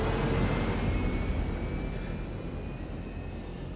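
Jet aircraft engines in flight: a steady rumbling roar with a thin high whine, slowly getting quieter.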